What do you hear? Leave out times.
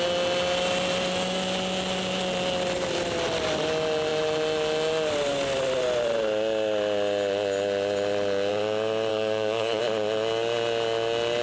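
Racing kart's 100cc two-stroke engine heard onboard at racing speed, its revs repeatedly dropping into corners and climbing again on the straights.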